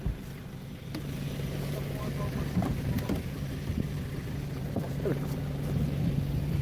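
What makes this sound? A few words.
car engine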